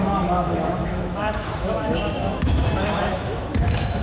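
A basketball bounced on a hardwood gym floor, twice in the second half, as a player dribbles at the free-throw line before shooting. Voices talk in the background.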